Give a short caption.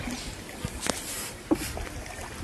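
A cast-net line being hauled in hand over hand on a wooden boat.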